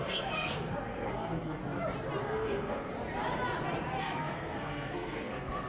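Steady background chatter of many diners talking at once around a restaurant dining room.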